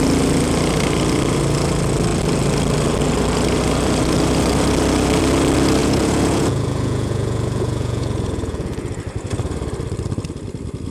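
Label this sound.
motorcycle engine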